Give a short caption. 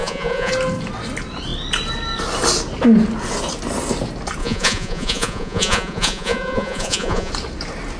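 Close-up wet chewing, lip smacking and sucking while eating braised fatty pork knuckle, a steady run of short sticky clicks and smacks.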